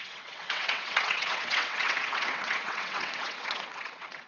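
Audience of many people applauding, building about a second in and fading out near the end.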